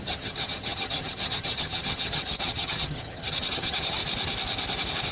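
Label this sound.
pencil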